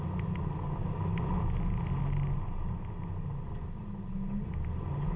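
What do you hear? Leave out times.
Jeep TJ's swapped-in V8 engine rumbling at low revs as the Jeep crawls over rock, swelling and easing with the throttle.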